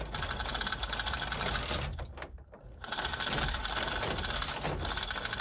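Manual chain hoist ratcheting under the load of an engine block: a fast, even clicking rattle in two runs, with a pause of about a second between them.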